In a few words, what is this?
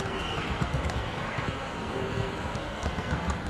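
computer keyboard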